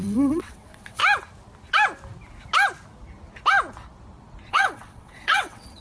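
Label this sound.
dog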